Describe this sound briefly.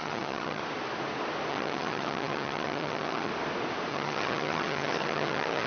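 Ocean surf breaking and washing over a lava-rock shoreline, a steady rushing noise of waves.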